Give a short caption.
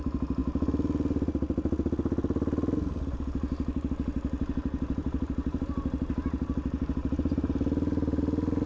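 Suzuki DR-Z400SM's single-cylinder four-stroke engine running at low speed.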